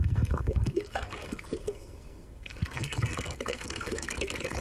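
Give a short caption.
Water pouring and trickling in two spells.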